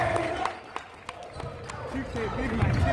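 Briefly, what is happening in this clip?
A basketball being dribbled on a sports-hall floor amid play, with players and onlookers calling out throughout, their voices and the ball impacts echoing in the hall.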